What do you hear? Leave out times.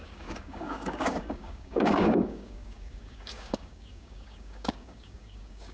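Handling and movement sounds: footsteps, wooden knocks and clunks, and scrapes as a man gets up from a wooden table and rummages at a wooden sideboard. Single knocks come throughout.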